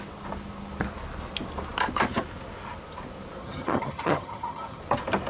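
Irregular light taps and clicks, some in quick pairs, from a car knock sensor and its oscilloscope probe leads being handled.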